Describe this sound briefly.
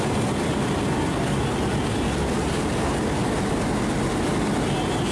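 Passenger train running, a steady loud rumble heard from a coach window.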